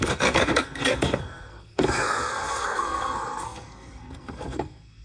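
Handling of a cardboard air filter box and a paper-element engine air filter: a quick run of taps and clicks, then about two seconds in a sudden rustling scrape that fades out over about two seconds as the new filter comes out of its box and goes into the airbox.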